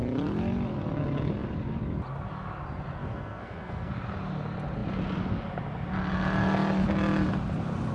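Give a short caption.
Rally cars racing past one after another, engines revving up and down through gear changes.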